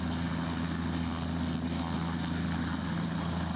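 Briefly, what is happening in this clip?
Light helicopter running on the ground with its main rotor turning.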